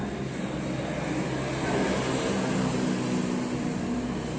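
A motor's steady drone with a low hum, swelling about one and a half seconds in and easing off toward the end.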